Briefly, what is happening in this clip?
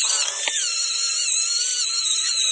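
High-speed rotary carving tool running against wood, a high whine whose pitch wavers up and down with the load.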